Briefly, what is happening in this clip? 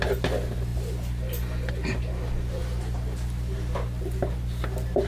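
Silicone spatula scraping and tapping soap batter out of a plastic pitcher onto a loaf mold: scattered light knocks and scrapes over a steady low hum.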